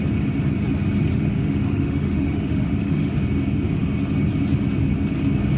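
Airbus A350-900 cabin noise during pushback: a steady low drone with a thin, steady high whine over it.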